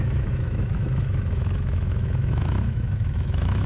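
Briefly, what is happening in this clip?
Side-by-side UTV engines running on a dirt trail, a loud steady drone.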